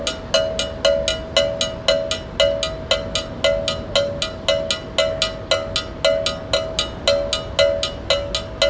Parque Centrale, Havana, Cuba - Campana busker
Minimalist busker playing campana (cowbell).